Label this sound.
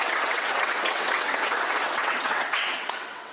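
applause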